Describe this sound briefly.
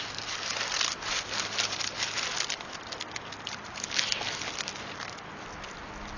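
Aluminium foil wrapper crinkling in the hands while a kebab is bitten into and chewed, in irregular crackly bursts.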